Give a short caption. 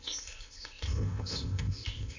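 A flock of hens clucking and calling as they peck at food on a plastic tray.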